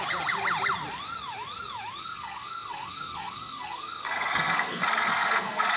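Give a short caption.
Several emergency-vehicle sirens sounding together, each sweeping rapidly up and down over and over.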